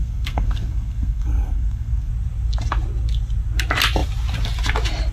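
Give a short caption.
Paper pages of a hardcover picture book being turned and handled.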